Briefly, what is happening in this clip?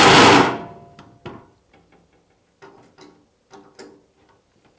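Ryobi cordless impact driver hammering screws into a sheet-steel wall cabinet in five short runs.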